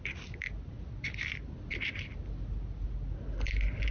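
Small metal earring studs and backs clinking and scraping against each other as fingertips sort through them in a small box: a handful of light, separate clicks, the sharpest about three and a half seconds in.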